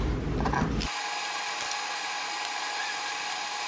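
Fingers handling a small printed circuit board, with rumbling handling noise and one click just under a second in. The sound then cuts to a faint, steady electrical whine of several high tones with a few soft ticks during soldering.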